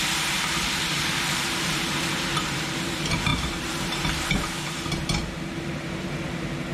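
Soy sauce, rice vinegar and sugar sizzling in a hot stainless steel frying pan, stirred with a slotted metal spatula that scrapes and clicks against the pan. The sizzle thins out over the second half as the sauce settles.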